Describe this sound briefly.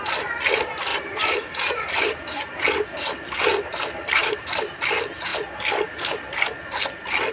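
A cow being milked by hand into a steel bowl.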